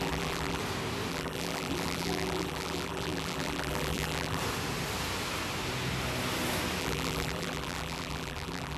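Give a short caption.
Steady hiss of rain falling on a wet street, with a steady low rumble underneath.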